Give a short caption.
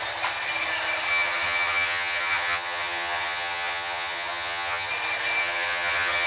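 Stationary band saw running and ripping rain tree timber: a loud, steady high-pitched hiss of the blade cutting through wood over a low steady hum.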